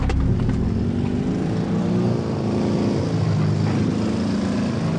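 Motorcycle-with-sidecar engine running, its pitch wavering, after a few sharp knocks at the start. The engine sound cuts off suddenly near the end.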